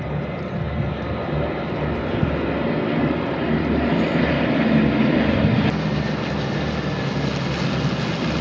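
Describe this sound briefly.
Piston engines of a large formation of World War II propeller fighters flying past overhead.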